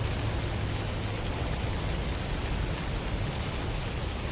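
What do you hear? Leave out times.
Steady rain falling and pattering on surfaces, an even hiss with a low rumble underneath.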